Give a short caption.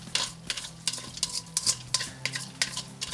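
A perforated metal strainer of boiled rice knocking and scraping against the rim of a non-stick pot as the rice is shaken out.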